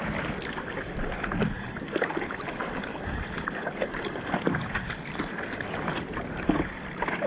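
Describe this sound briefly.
Breaking whitewater rushing past a surfboard.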